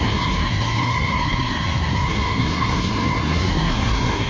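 GEPRC CineLog35 cinewhoop FPV drone in flight, its brushless motors and ducted propellers heard through the onboard camera: a steady high whine with overtones over a rushing noise, the pitch dipping and rising a little as the throttle changes.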